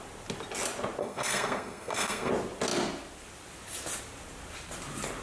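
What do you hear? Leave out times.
Work noise from forcing a car's sheet-metal fender into position and tightening its mounting screw: irregular knocks, scrapes and clicks.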